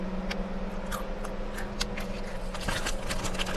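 Chewing with scattered crunchy clicks, then a plastic snack packet crinkling from about two and a half seconds in, over a steady low hum.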